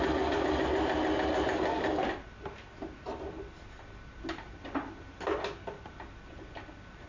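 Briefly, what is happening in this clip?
W6 Wertarbeit N1615 domestic sewing machine running steadily, stitching a zigzag seam.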